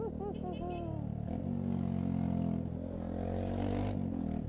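Yamaha YS 250 Fazer's single-cylinder four-stroke engine running, heard from the rider's seat. It runs steadily, then rises in pitch as the bike accelerates from about three seconds in.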